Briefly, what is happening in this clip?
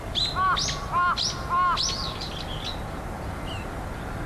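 Birds calling.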